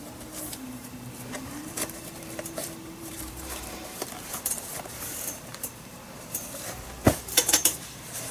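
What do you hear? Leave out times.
Leather palm lace being worked through a Rawlings baseball glove with a lacing needle: soft scraping and rubbing of lace through the lacing holes, with scattered small clicks of the needle and leather handling.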